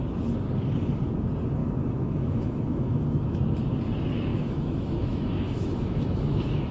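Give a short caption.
Steady low road and engine drone heard inside a moving car's cabin, as it passes a line of tractors travelling the other way.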